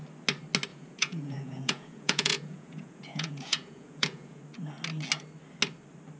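Metal hand tools and small metal parts clinking and clattering: about a dozen irregular sharp metallic clicks with short ringing, over a low steady hum.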